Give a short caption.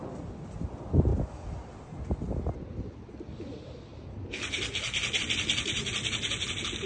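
Young racing pigeons in a loft aviary, with faint bird sounds over a low rumble of wind on the microphone and a few soft thumps.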